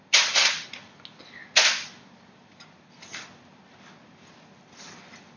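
Aluminium foil crinkling as a large whole fish lying on it is handled: two loud crackling bursts about a second and a half apart, the first lasting about half a second, then fainter rustles.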